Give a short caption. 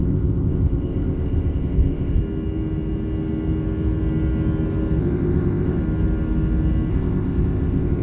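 Airbus A320's CFM56 turbofan engines heard from the cabin spooling up to takeoff thrust.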